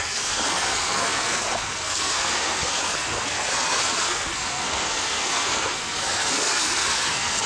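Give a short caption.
Small lake waves washing against the shore in irregular swells, with wind blowing across the microphone.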